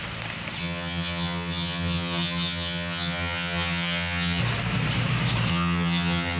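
Fingers digging through moist, fibrous potting mix around a bougainvillea cutting, a close crackling rustle, to loosen it and check for roots. Under it, a steady low motor drone grows louder toward the end.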